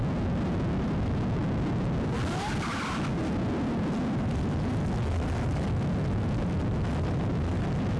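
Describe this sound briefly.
Supercharged V6 of a Pontiac Grand Prix GTP running as the car moves up for a drag launch, with two short bursts of tyre squeal from wheelspin.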